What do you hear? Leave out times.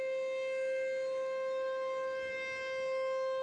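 American Signal T-135 rotating warning siren sounding its alert signal: one steady, unwavering tone with strong overtones, swelling and fading slowly as the horn turns toward and away.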